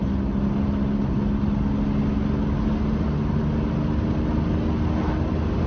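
1997 Chevrolet Camaro's 3.8-litre V6 engine pulling under acceleration, heard from inside the cabin, with a brief stumble the owner calls a little hiccup. The stumble is the intermittent hesitation he puts down to a failing mass airflow sensor (code P0102).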